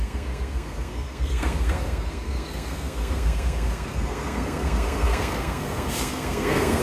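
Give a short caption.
Enoden train on the Enoshima Electric Railway approaching and drawing into a station, its rumble growing louder as it arrives.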